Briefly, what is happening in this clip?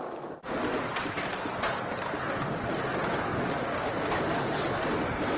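Skateboard wheels rolling on concrete and asphalt, with sharp clacks of the board popping and landing scattered through.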